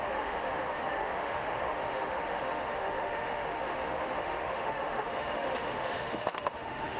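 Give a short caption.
Engine of a truck-mounted cement pump unit running steadily.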